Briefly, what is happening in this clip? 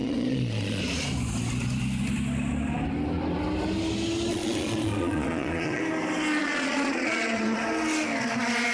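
Classic sports-racing car engines revving up and down.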